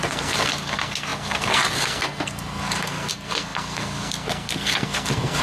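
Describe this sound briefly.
Irregular clicks, knocks and clatter of tongs and grates on a charcoal smoker as the cooked turkey is taken off, over a steady low hum.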